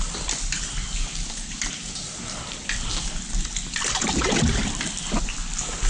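Water splashing and trickling beside a small boat, with scattered light ticks of rain and a louder slosh about four seconds in.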